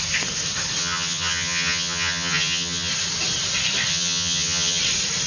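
Steady hissing background noise with faint, scattered small ticks.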